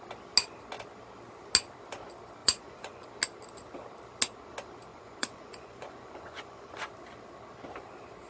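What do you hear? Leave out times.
Pressure flaking a slab of cherry quartz.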